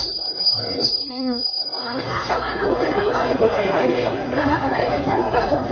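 Many voices of children and adults chattering and talking over one another. For about the first two seconds a thin, high, steady tone sounds over quieter voices before the chatter fills in.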